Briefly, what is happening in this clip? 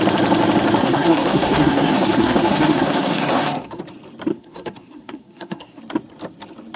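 Electric sewing machine stitching a buttonhole with its automatic buttonhole foot.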